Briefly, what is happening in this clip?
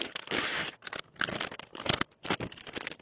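A sheet of adhesive contact paper being handled and pressed down around a sink: a faint, irregular run of papery rustles and small clicks.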